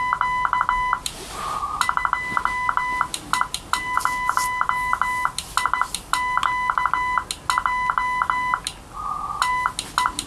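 Xiegu X6100 transceiver's CW sidetone sending a stored Morse code message: faint beeps at one steady pitch, keyed as dits and dahs in groups with short gaps between them. A brief soft hiss comes twice between groups.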